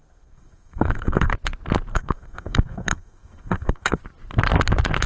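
About a second of silence, then a jumble of crunches, scrapes and sharp knocks, thickest near the end: snow crunching under a beagle's paws, with rubbing and bumping against the action camera.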